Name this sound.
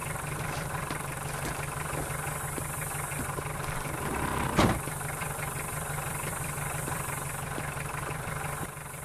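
car engine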